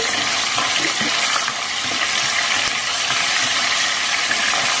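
Whole spices (cumin and mustard seeds, dried red chillies and chopped green chillies) sizzling steadily in hot oil in a nonstick wok while a spatula stirs them.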